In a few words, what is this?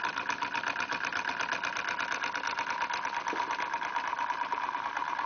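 steam engine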